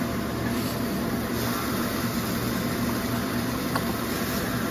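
Steady electric hum of a DTF printer running, with a couple of faint clicks.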